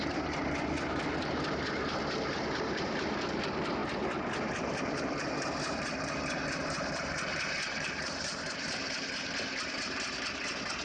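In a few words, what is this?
diesel locomotive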